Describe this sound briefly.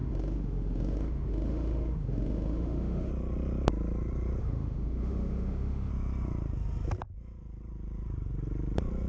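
Off-road trail motorcycle engine running under the rider, its note rising and falling with the throttle over rough ground.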